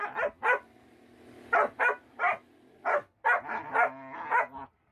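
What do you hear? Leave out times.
German shorthaired pointers barking at each other in quick runs of short barks.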